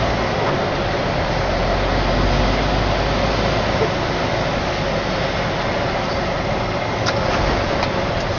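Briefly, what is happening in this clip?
Steady engine hum and road noise inside a lorry's cab on the move.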